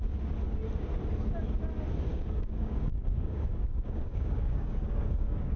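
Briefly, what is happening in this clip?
Strong wind buffeting the microphone on the open deck of a moving ferry: a loud, steady low rumble.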